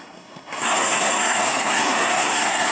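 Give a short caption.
The metal rattle device of a dog mentality test, set off on corrugated sheet metal.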